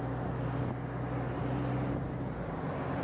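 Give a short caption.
Motor vehicle engine running at a steady low hum under road and wind rush, as from a vehicle on the move.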